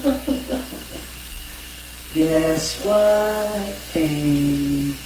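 A voice gives a few quick syllables, then sings three long held notes unaccompanied, the middle note highest and the last lowest, in a small room.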